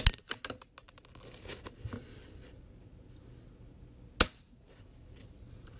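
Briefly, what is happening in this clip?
Suppressed Savage MKII bolt-action .22 LR rifle firing subsonic CCI Quiet-22 rounds.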